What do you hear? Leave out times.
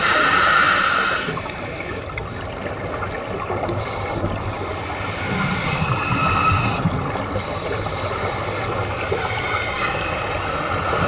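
Underwater scuba breathing through a full-face mask's regulator: a regulator hiss on each inhale.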